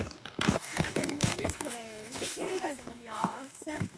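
Young people's voices talking indistinctly, with several sharp knocks and rustles from footsteps on dry leaf litter in the first second.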